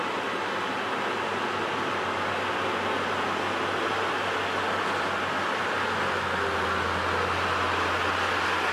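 Hino cargo truck's diesel engine climbing a steep hairpin bend, getting louder as it approaches, with a low engine drone that strengthens in the second half.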